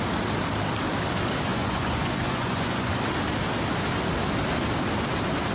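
Surf washing up on a sandy beach: a steady, even rush of breaking waves.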